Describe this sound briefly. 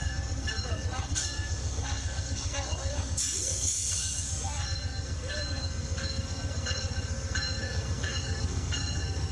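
Amtrak GE Genesis P42DC diesel locomotive and its passenger train arriving and rolling past at close range, with a steady deep engine rumble.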